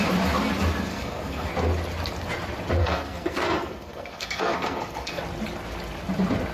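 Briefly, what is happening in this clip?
Raw potato chunks dropped by hand into a pot of kofta curry gravy: a string of short plops and knocks against the aluminium pot.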